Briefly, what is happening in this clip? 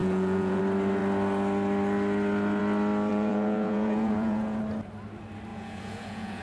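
Racing car engines at high revs accelerating hard uphill.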